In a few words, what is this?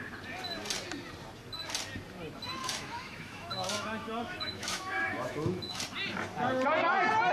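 camera shutter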